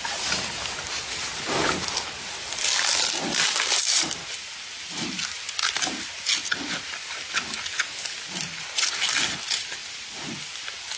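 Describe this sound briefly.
Giant panda eating bamboo: sharp cracks and splintering as it bites and strips the stalks and shoots, over steady rhythmic crunching and chewing.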